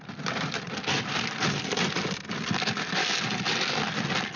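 A cat scratching and digging in pellet cat litter: a dense, crackly rustle and rattle of pellets being shifted, busiest in the middle of the stretch.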